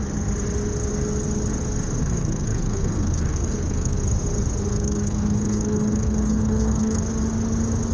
Route du col du Chat virage belvédère, les insectes et les bruits de la vallée paysage sonore au crépuscule. Enregistreur Tascam DAP1 DAT. Extrait d'un CDR gravé en 2006 .
9 September, 20:30